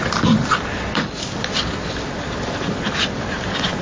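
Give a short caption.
Plastic pry pick working between a power bank's glued battery and its plastic cover.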